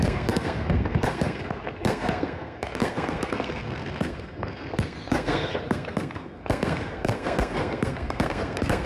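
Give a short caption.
Argento Funke Walküre firework compound, four 500 g cakes with 131 shots of 20 to 30 mm calibre, firing in a rapid, nearly continuous string of launches and bursting shells.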